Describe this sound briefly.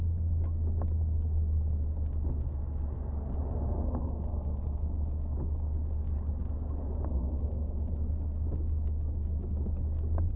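Steady low engine and tyre rumble of a car driving on a wet road, heard from inside the cabin.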